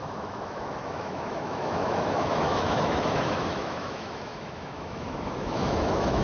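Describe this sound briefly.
Small sea waves breaking and washing up a pebble beach.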